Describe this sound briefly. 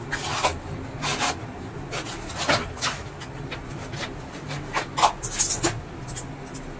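Hands and a screwdriver working at the plastic body frame of an induction cooker's glass top: irregular scrapes, rubs and sharp plastic clicks as the frame is pried and worked along its edge.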